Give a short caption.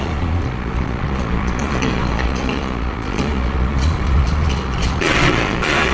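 Small metal clicks and scrapes of a T-handle wrench and cable lugs being worked onto a solar inverter's PV input terminals.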